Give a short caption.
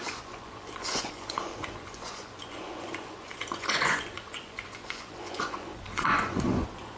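Boston terrier mouthing and biting at a plastic fidget spinner: sharp clicks of teeth on plastic.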